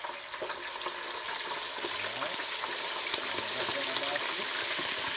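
Raw chicken wings frying in hot oil in an electric deep fryer: a steady, dense sizzling and bubbling hiss that grows louder over the first couple of seconds. Water left on the wings makes the oil bubble up.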